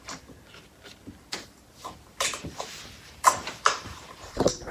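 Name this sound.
laptop keyboard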